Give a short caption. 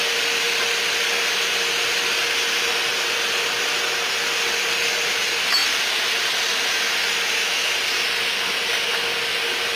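Automated drilling and routing machine for storefront and curtainwall extrusions running.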